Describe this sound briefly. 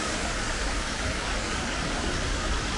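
Steady rushing noise of a city street, with no single event standing out.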